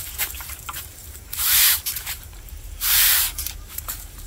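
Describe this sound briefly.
Hand sprayer with a long wand misting streptomycin solution onto a Shine Muscat grape flower cluster.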